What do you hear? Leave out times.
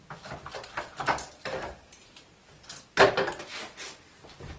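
A built-in refrigerator door being opened and a glass jar taken out, with a run of separate knocks and clicks.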